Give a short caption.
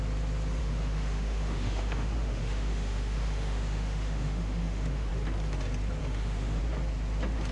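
Excavator's diesel engine and hydraulics running steadily under load, heard from inside the cab, with scattered knocks and cracks as the bucket breaks and lifts sticks and mud from a beaver dam. Water rushes through the breach underneath.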